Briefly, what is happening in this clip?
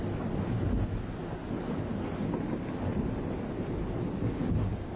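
Wind buffeting the microphone over rushing water and bow spray as a Class40 racing yacht drives hard through rough seas.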